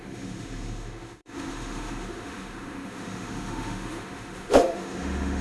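Panasonic 8.5 kg top-load washing machine agitating a sudsy load: its inverter motor hums steadily under the swish and churn of water in the drum. A single sharp click comes about four and a half seconds in, and a deeper hum starts just after it.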